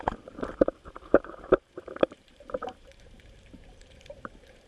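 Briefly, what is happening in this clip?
Muffled underwater knocking and a low water rumble picked up by a camera in a waterproof housing as it is jostled on a rope.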